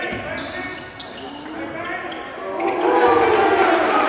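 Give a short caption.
A basketball bouncing repeatedly on a gym's hardwood floor during play, with voices calling out at times.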